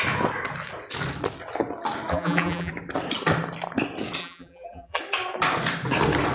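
Wet, squishy eating sounds: bare hands mashing rice with chicken curry on steel plates and mouths chewing, with many small clicks and smacks, picked up close by a clip-on mic. There is a short lull about four and a half seconds in.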